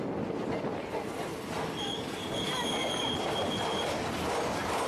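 Passenger express train rolling into a station, heard from aboard: a steady rumble of wheels on rail. About two seconds in, a high, steady squeal sets in for about two seconds, typical of a train slowing to stop.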